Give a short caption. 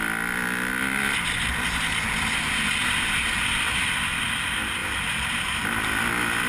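Dirt bike engine racing over a dirt track, repeatedly rising in pitch as it accelerates and dropping as it shifts or backs off.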